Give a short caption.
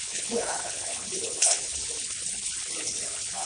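Heavy rain falling steadily, a continuous hiss of rain on flooded pavement.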